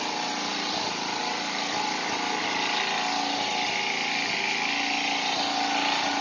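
Small engine-driven water pump running steadily, pumping floodwater out of the flooded fish ponds.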